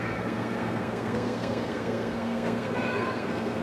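Steady stadium background noise with a constant low hum, and faint snatches of distant voices near the start and about three seconds in.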